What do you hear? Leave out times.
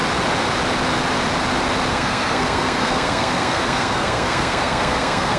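Onboard sound of a radio-controlled model P-51 Mustang in flight: the steady hum of its motor and propeller under a thick rush of wind noise on the camera.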